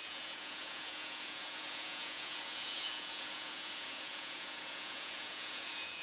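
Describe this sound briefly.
Table saw switched on and running steadily while its blade cuts through an LCD monitor's housing.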